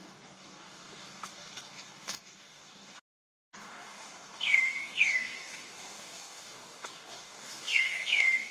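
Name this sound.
animal call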